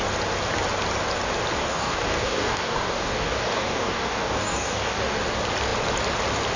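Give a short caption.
Fast river current rushing over a riffle.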